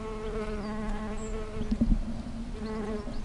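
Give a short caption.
A flying insect buzzing close by.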